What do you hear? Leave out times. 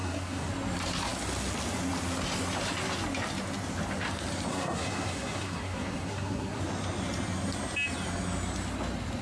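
Huina 1594 radio-controlled model excavator running while it works in loose dirt.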